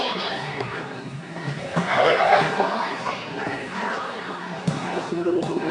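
Children's voices shouting and chattering during play, mixed with adult voices, with no clear words.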